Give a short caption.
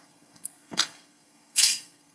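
Small parts of a dismantled CD-ROM drive (plastic gears, screws, a spindle motor) being picked up and set down on a work mat: a handful of scattered light clicks.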